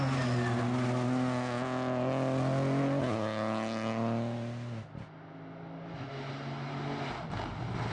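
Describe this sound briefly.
Peugeot 208 Rally4 rally car's engine revving hard, its pitch rising and falling through gear changes as it drives the bends, heard in three stretches with brief breaks between them.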